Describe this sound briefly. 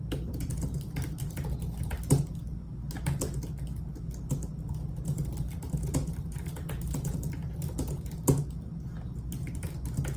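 Typing on a computer keyboard.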